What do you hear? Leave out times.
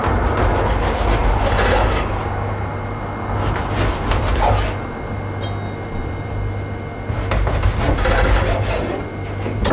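Kitchen knife sawing through a crusty baguette on a plastic cutting board: repeated rasping strokes as the blade cuts the crust, in short runs with pauses between slices.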